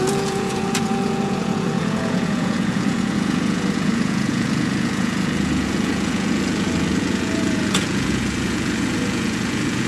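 Snow thrower's petrol engine running steadily.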